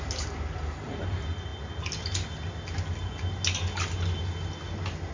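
Hands rinsing and rubbing crab pieces in a steel bowl of water: scattered small splashes, drips and wet squelches, over a steady low hum.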